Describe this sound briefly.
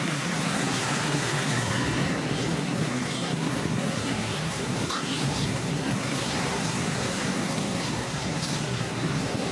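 Steady street noise of a busy market: traffic and motorbikes running past, with faint voices and chatter mixed in.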